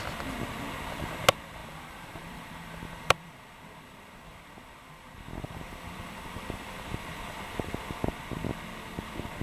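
Rustling handling noise and low rumble on a handheld camera's microphone, with two sharp clicks about a second and a half and two and a half seconds in. After that it is quieter, with light irregular tapping.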